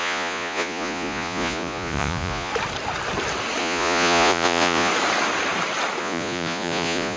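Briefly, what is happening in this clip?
Small surf breaking and washing up a sandy beach at the water's edge, the hiss of each wave swelling and fading.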